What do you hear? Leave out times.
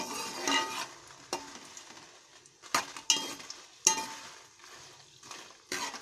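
A metal spoon stirring dried red chillies frying in oil in a metal pot, with irregular scrapes and clinks against the pot and a light sizzle underneath.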